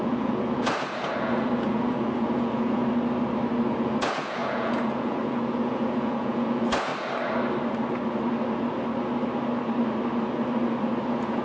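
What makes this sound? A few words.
pistol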